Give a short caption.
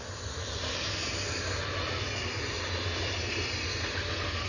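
ODEG double-deck electric multiple unit passing close by.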